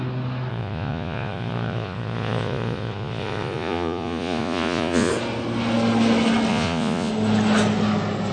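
A Flybe Dash 8-400 (Q400) turboprop climbing out after takeoff, its Pratt & Whitney PW150 engines and propellers giving a steady droning hum. It gets louder about halfway through as it passes overhead.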